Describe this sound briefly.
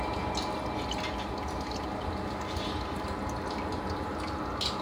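Aquarium filter running: a steady trickle and bubbling of water over a low, steady pump hum, with a few small drip-like ticks.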